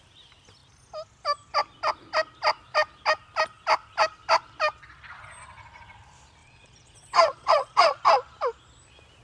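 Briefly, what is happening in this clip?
Turkey yelping.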